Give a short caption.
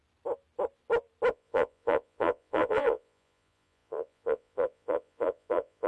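Male barred owl hooting.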